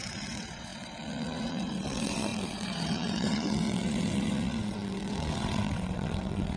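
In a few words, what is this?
buggy engine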